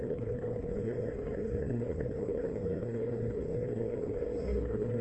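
Brushless motors of a 5-inch FPV quadcopter (BrotherHobby 2206 2450 kV with Gemfan Flash props) spinning at idle after arming, the quad still sitting on the ground. It makes a loud, steady whirring hum that does not change.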